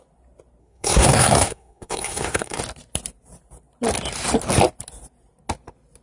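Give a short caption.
Crunching bites of a chocolate chip cookie close to the microphone: several short noisy bursts.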